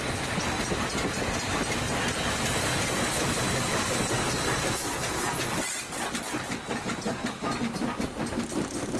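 ALCo 2-8-2 Mikado steam locomotive and its passenger cars rolling past at a grade crossing, wheels clicking over the rail joints with steam hissing. After the engine has gone by, about six seconds in, a crossing bell rings in a quick, even rhythm.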